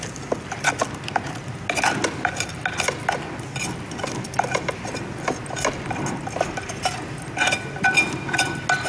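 A utensil scraping and tapping cooked rice out of a rice cooker's metal inner pot, where the rice has stuck: a string of irregular light clicks and scrapes, with the pot ringing briefly near the end.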